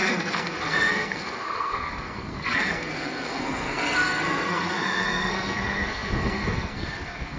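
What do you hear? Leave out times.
Electric radio-controlled truggy running on a 4S LiPo battery: its motor whines, rising in pitch as it speeds up the road.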